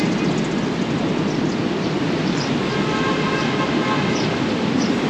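Wind buffeting the microphone in the open air, a steady low rumble. A faint high tone of a few notes together comes in for a second or two near the middle.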